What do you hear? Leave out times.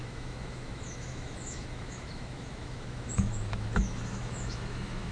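Thin, high, short chirps and contact calls from small birds of a mixed flock of tits and woodpecker, scattered irregularly over a steady insect drone.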